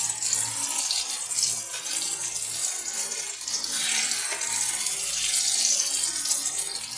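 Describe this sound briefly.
Marinated eggplant halves frying in hot oil in a nonstick pan, a steady sizzling hiss.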